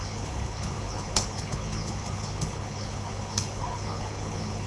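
Steady low hum of room tone with three faint, sharp clicks about a second apart in the middle.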